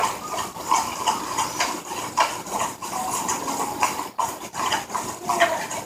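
A plastic straw stirring a runny shampoo-and-toothpaste mix in a small plastic tub, making faint, irregular clicks and taps against the plastic. The mix has not yet started to thicken into slime.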